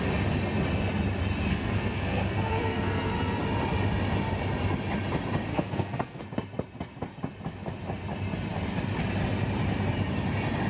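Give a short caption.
Passenger coaches of an express train passing close at speed, a steady loud rumble with the wheels clattering rhythmically over the rails.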